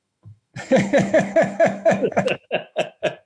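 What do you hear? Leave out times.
A man laughing.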